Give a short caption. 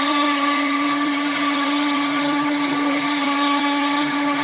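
CNC router spindle running with a steady high whine while its bit cuts grooves in a wooden board.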